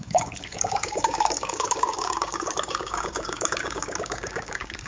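Soda poured from an aluminium can into a glass: a steady splashing pour with dense crackling, its pitch rising over the first second or two as the glass fills.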